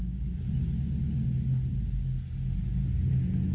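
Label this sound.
car engine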